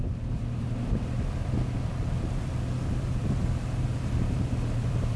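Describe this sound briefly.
Twin Evinrude outboard motors running steadily at speed on a boat towing tubes, with wind buffeting the microphone and the rush of the wake.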